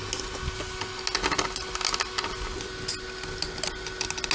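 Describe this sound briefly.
Small metallic clicks, taps and rattles from a screwdriver loosening screws and the filter-capacitor board being shifted inside the open chassis of a stereo receiver.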